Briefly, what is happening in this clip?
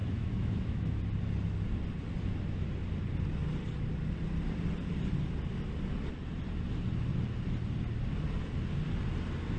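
Motorcycle engine running under way at road speed, its engine note shifting up and down with the throttle and gears, with a steady rush of wind and road noise.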